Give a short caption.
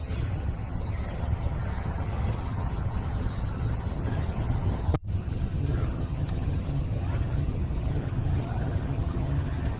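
Steady, high-pitched insect drone.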